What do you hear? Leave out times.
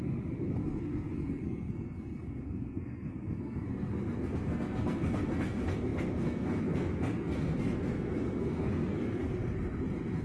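Intermodal container freight train rolling past at speed: a steady heavy rumble of the wagons' wheels on the rails.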